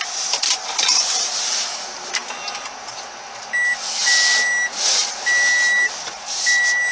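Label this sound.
car chime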